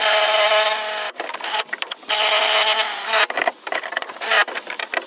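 Cordless drill driving a screw into an untapped hole in sheet metal, with the screw going in hard. The motor whines steadily for over a second, stops, runs again, then comes in short stuttering bursts in the second half.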